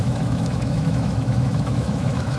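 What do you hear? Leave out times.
Pot of chicken soup with misua noodles at a boil, bubbling steadily while being stirred with a wooden spatula.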